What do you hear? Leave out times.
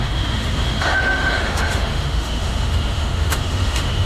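Steady low rumble under a few short clicks.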